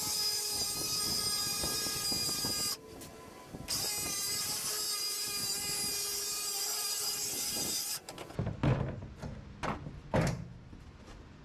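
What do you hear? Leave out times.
DeWalt cordless circular saw running steadily while ripping a sheet of plywood.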